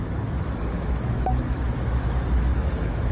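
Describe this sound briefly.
Outdoor night ambience.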